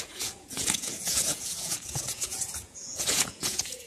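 Crumpled sheet of lined notebook paper being handled and scrunched, crinkling and rustling in irregular bursts.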